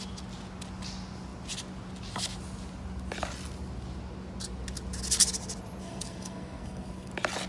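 Spoon scraping muffin batter out of a plastic mixing bowl and dropping it into paper liners in a metal muffin pan: scattered short scrapes and soft clicks, the loudest about five seconds in, over a steady low hum.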